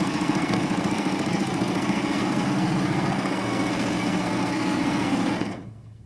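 Combination serger running at steady speed, sewing an eight-thread overlock and chain stitch along a fabric edge while its blade trims it, with a rapid even stitching rhythm. The machine stops suddenly near the end.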